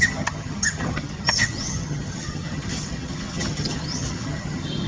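A few short, high-pitched animal squeaks with quick pitch slides in the first two seconds, then a faint steady outdoor background with an occasional faint rising chirp.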